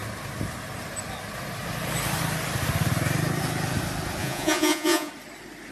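Traffic noise from laden flatbed trucks and motorbikes passing on a road, with engine noise building as a truck goes by. About four and a half seconds in, a vehicle horn sounds in a short rapid series of toots.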